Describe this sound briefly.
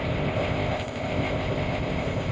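Bandsaw running with a steady motor hum.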